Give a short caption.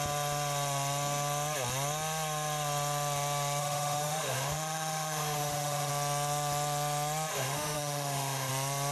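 New West 628 two-stroke chainsaw running at full throttle while cutting through a sengon log.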